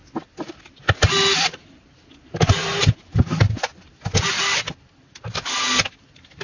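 DeWalt cordless gyroscopic screwdriver driving screws into a plastic battery case in four short runs of motor whir, each about half a second, with clicks of the case being handled between them.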